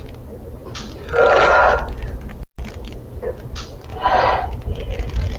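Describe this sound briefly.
A woman breathing hard while doing weighted sumo squats.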